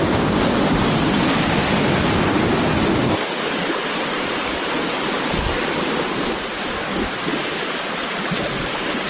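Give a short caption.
Whitewater river rushing around a kayak running a rapid, with paddle strokes splashing and wind buffeting the camera microphone.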